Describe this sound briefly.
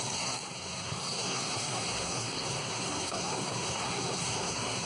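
Marinated mutton chops sizzling steadily in shallow hot oil in a frying pan.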